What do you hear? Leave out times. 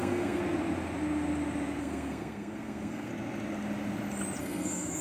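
Mack LEU front-load garbage truck's diesel engine running as the truck drives and pulls up, its pitch rising and falling as it speeds up and slows.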